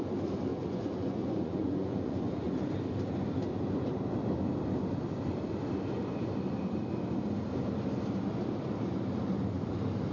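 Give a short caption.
Train of Eaos open freight wagons rolling past close by. A steady, loud rumble with rapid clattering from the wheels on the rails.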